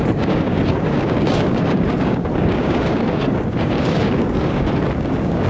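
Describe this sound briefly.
Wind buffeting the camera microphone: loud, steady wind noise throughout.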